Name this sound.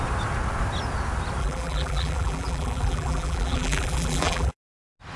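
baseball mitt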